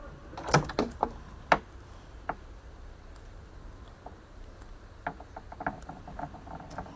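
Irregular knocks and clicks of fishing line and tackle being handled in a small boat. The sharpest come about a second and one and a half seconds in, with a run of lighter taps near the end, over a steady low rumble.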